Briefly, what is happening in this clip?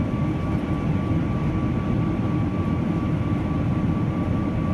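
Boeing 777-300's Rolls-Royce Trent 800 turbofans running steadily at climb power after take-off, heard inside the cabin as a deep, even rush with a steady whine on top.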